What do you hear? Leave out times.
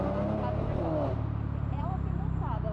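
Several cars accelerating past on a city street, their engines revving up in repeated rising sweeps as they pull through the gears.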